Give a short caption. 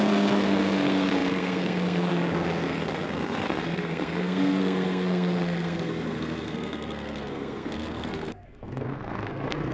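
On-board sound of a 1962 Matchless G50 racing motorcycle's single-cylinder four-stroke engine, heard over wind rush.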